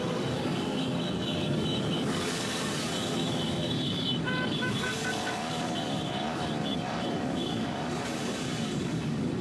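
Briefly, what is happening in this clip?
Many motorcycle engines idling and revving at once in a large crowd of bikes, among voices.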